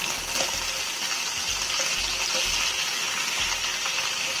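Vegetables tipped into a hot wok of stir-frying pork, bok choy and leafy greens landing in the hot oil and sizzling with a steady hiss.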